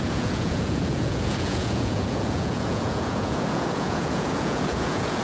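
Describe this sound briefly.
Ocean surf breaking and washing up a sandy beach: a steady rush that swells and eases as each wave comes in.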